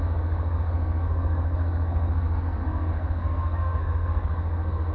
Sound effects > Other mechanisms, engines, machines
A recording of the inside of a train from a recent trip to London using a contact mic.
rumble, train, recording, mic, field, contact